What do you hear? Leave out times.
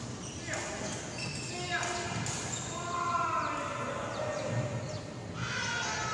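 Badminton play in a reverberant sports hall: sharp racket strikes on the shuttlecock, short high squeaks of court shoes on the wooden floor, and players' voices.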